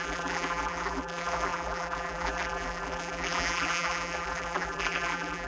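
Hockey skate blades scraping and carving on rink ice in irregular strokes about once a second, over a steady background rush.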